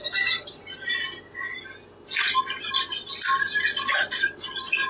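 Metal wire whisk scraping and clinking against a pot as a thickening sauce is whisked, in quick, uneven strokes with a short lull about two seconds in.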